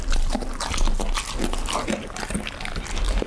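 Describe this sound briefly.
Two dogs, one an Alaskan Malamute, licking and chewing food scraps off a wooden cutting board, picked up close by a microphone: wet smacking and lapping with irregular clicks of tongue and teeth.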